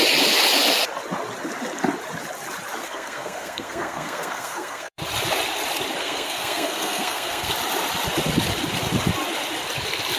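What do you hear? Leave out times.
Wind and small waves washing against a rocky lake shore, with gusts buffeting the microphone in uneven low rumbles.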